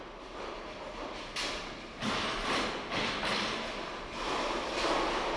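Metal wheeled mail containers being handled off a Post Office Railway train wagon: a run of knocks and clatters through the first half, then a steadier rolling noise near the end.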